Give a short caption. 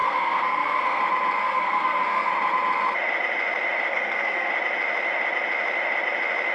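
Steady diesel engine sound from an MTH O-scale ES44AC model's Proto-Sound 3.0 system, played through the locomotive's small onboard speaker, with little real bass.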